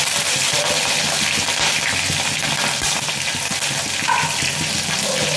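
A tempering of cumin and mustard seeds, curry leaves and green chillies sizzling and crackling steadily in hot oil in a kadhai.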